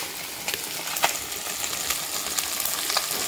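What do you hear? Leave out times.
Small fish sizzling as they shallow-fry in hot mustard oil, a steady hiss broken by frequent sharp crackles and spits.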